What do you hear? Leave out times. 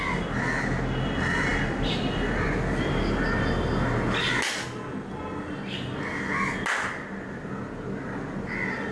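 Several birds calling and chirping over one another.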